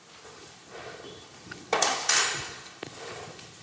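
A spoon scraping and tapping against glass as sugar is tipped from a small drinking glass into a glass bowl of beaten egg whites. There is a louder brief rush about two seconds in and a single sharp click about a second later.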